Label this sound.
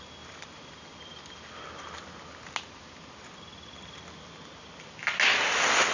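footsteps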